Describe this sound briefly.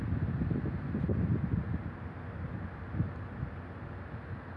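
Rumble of a rubber-tyred Montreal metro train moving through the station, with pulsing surges.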